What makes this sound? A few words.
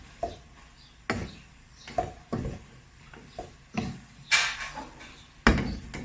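wooden spoon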